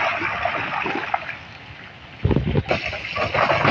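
Water splashing as a plastic crate of fish is tipped out into a pond, the splash fading away over about two seconds. After a break, a run of sharp knocks and clatter follows.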